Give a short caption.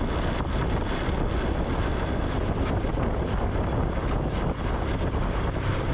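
Honda Super Cub C125's single-cylinder four-stroke engine and exhaust running on the move, with steady wind noise on the microphone.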